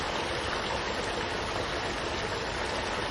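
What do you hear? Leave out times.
Waterfall: a steady, even rush of falling water that never changes.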